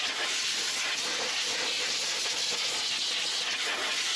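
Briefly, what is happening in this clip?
Compressed-air blow gun with a long nozzle blowing dirt and sand out of an engine bay: a steady, loud hiss of air.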